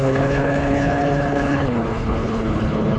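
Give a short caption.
KTM 50 two-stroke dirt bike engine racing off-road.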